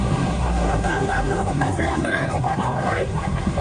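Voices speaking at the roadside over a low, steady rumble of road traffic.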